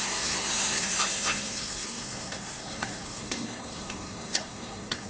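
Hot spiced-oil tempering (tadka) sizzling as it is scraped from a small pan into sambar, the hiss slowly dying away. A metal spoon clicks against the pan and bowl about eight times.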